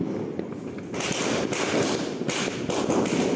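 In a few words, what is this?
firecrackers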